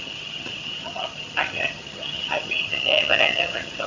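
A faint, thin-sounding voice coming over a phone-like speaker, talking in short phrases from about a second in.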